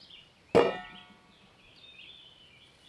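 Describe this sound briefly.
Camp gear being handled: scattered light clinks and knocks.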